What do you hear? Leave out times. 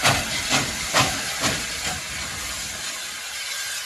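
Saddle-tank steam locomotive hissing steam from its cylinders as it pulls away.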